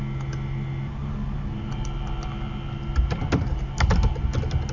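Computer keyboard typing: a quick run of key taps, thickest a little past halfway, with a few lighter clicks in the first second or so.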